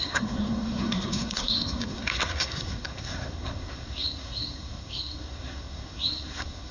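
Handling of a stiff playing card as one card is swapped for the next: a low rustle, one sharp click about one and a half seconds in, then a few softer taps. Short high chirps of a small bird come through several times.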